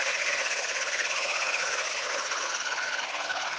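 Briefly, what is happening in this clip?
Castellari Tornado Carbon V3 electric olive harvester running, its counter-rotating carbon prongs combing through olive branches: a steady motor whine over continuous rustling and rattling of twigs and leaves.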